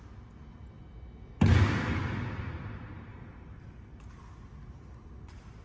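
One sharp, loud impact from the honor guard's drill on the stone floor, about one and a half seconds in, echoing through the large marble hall and dying away over more than a second. A few faint clicks follow later.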